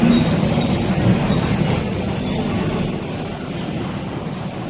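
Low, steady rumble of passing vehicles that fades over the first three seconds, with a faint high steady tone running through it.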